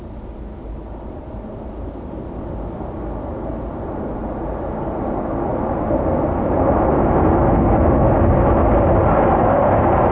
On the river bank, There are fighters taking off in the distance, Zoom H2n MS+XY
15 September 2017, 14:18